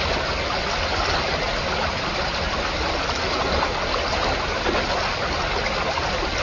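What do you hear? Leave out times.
Shallow gravel creek running steadily over stones, with a few brief splashes as spawning chum salmon thrash in the water.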